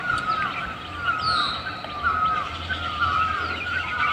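Birds calling outdoors: one bird repeats a short rising-and-falling note about twice a second, and a higher falling whistle from another bird comes in about one and a half seconds in.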